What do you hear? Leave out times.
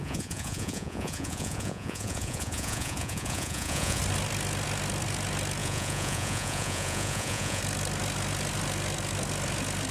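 Avro Lancaster bomber's Rolls-Royce Merlin V12 piston engines being started and settling into a steady run.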